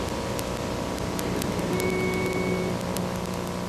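Steady low hum and hiss of an old analog recording with faint hall noise, before any singing. A faint short tone sounds about halfway through, with a few soft clicks.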